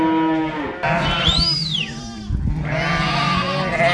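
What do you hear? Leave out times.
A flock of sheep bleating, several calls overlapping one after another, some long and wavering.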